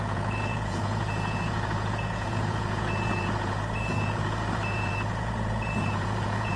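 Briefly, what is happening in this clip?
Hitachi ZX35U-2 mini excavator's diesel engine running steadily.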